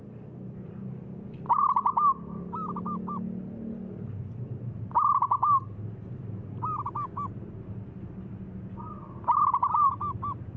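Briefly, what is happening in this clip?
Zebra dove (perkutut) singing.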